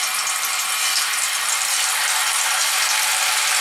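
Masala-coated chicken pieces deep-frying in hot oil in a kadai, a steady sizzle as the pieces go into the oil.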